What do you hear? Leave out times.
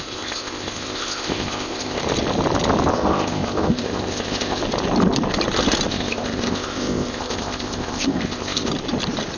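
Mountain bike riding fast down a dirt and gravel trail, heard from the rider's chest: tyres crunching over loose ground with the bike rattling and clattering over bumps.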